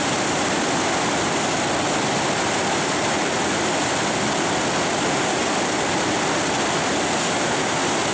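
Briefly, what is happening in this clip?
Tidal rapids rushing steadily on an extra-large flood tide: a loud, unbroken roar of churning whitewater and standing waves.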